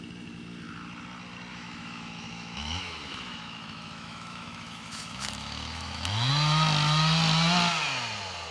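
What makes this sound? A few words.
engine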